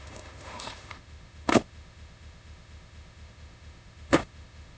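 A knife faintly scraping as it scores raw chicken, then two short, loud, sharp sounds about two and a half seconds apart.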